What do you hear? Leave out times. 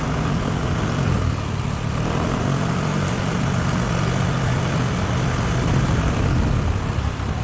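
Motorbike engine running steadily while riding at town speed, with wind and road noise over the low engine hum.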